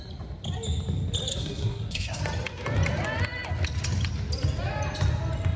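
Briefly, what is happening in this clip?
A basketball game in a gym: a ball bouncing on the hardwood court under many voices of players and spectators calling out, echoing in the large hall.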